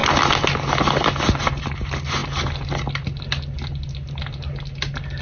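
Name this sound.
plastic bag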